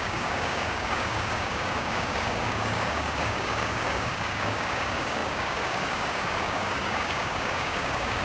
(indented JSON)
{
  "title": "Bassin square Fleuriot de l'Angle",
  "date": "2011-03-26 14:11:00",
  "description": "Square Fleuriot de lAngle à Nantes ( 44 - France )\nBassin jet vertical",
  "latitude": "47.21",
  "longitude": "-1.56",
  "altitude": "15",
  "timezone": "Europe/Paris"
}